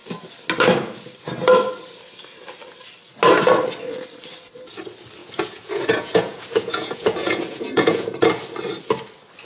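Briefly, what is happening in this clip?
Metal cookware clattering: a spoon knocking and scraping against a metal pot.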